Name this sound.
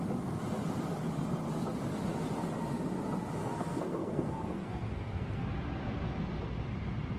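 train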